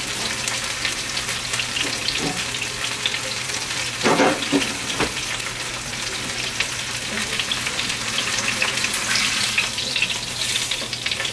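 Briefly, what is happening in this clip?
Furikake-crusted ahi tuna steak searing in hot canola oil in a small nonstick pan.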